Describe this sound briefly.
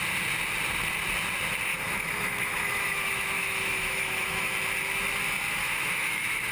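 2007 Honda CBR600RR's inline-four engine at racing speed under a steady rush of wind, heard from a camera mounted on the bike. The engine's pitch rises and falls with throttle and gear changes through the corners.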